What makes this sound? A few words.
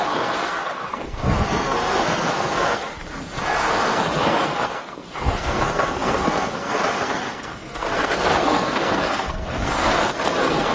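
skis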